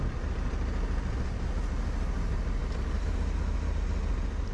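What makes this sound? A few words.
siren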